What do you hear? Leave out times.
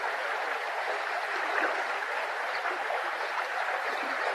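Shallow brook flowing steadily, an even rush of running water.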